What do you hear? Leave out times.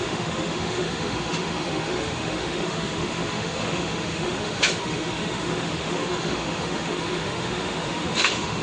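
Steady, loud drone of drilling rig machinery on the rig floor while tripping pipe.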